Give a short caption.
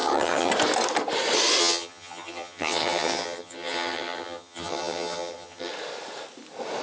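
A 1937 Scott 600 two-stroke twin being kicked over again and again without starting.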